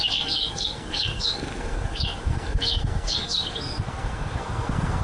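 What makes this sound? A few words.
songbird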